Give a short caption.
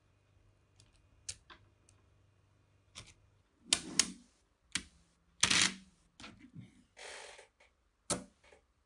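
Small magnetic balls clicking and clacking as slabs of them are pressed together, snapped on and set down on a table. The sound is an irregular string of sharp clicks with short rattling scrapes between them.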